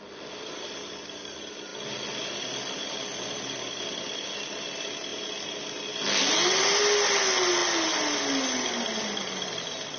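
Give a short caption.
Angle grinder's universal motor running through an SCR speed controller, its speed changed by the knob.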